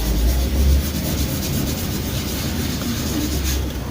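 Round hand-held pad rubbing over the back of paper laid on an inked linden woodblock, pressing the watercolour print: a faint, continuous scratchy rubbing.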